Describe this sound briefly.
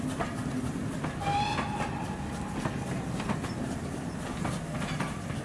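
A train running past, its wheels clicking again and again over the rail joints.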